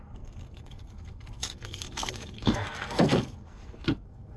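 Rattling, clicking and knocking as a jack is landed and handled in a small boat, with louder bursts about two and a half seconds in.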